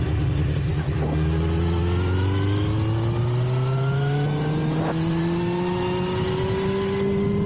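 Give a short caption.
2006 Suzuki GSX-R1000's inline-four engine through a full carbon/titanium Yoshimura exhaust, easing off briefly.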